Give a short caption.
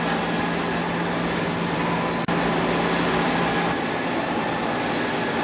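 UNION BFP 130 CNC floor-type horizontal boring machine running, a steady machine drone with several constant whining tones.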